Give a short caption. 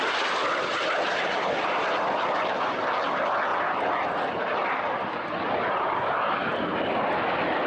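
Red Arrows BAE Hawk T1 jets' turbofan engines heard in a low-level display pass: after a quieter stretch.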